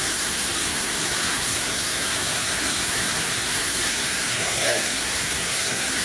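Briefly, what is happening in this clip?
Fast mountain river rushing over rocks in white-water rapids: a steady, even roar of water.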